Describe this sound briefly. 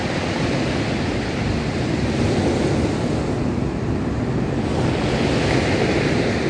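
Ocean surf breaking and washing up a steep cobble beach.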